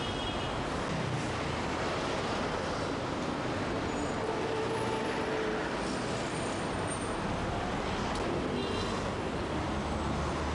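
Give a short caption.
Steady street traffic noise around a city bus standing at a stop, with its engine running and passengers boarding.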